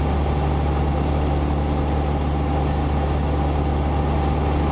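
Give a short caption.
Cessna 172's piston engine and propeller running steadily, a constant low drone with a steady higher tone over it.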